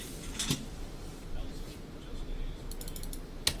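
Scattered clicks of typing on a computer keyboard, with a quick run of taps near the end.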